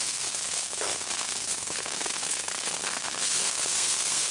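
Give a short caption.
Food sizzling and crackling on a hot steel teppanyaki griddle.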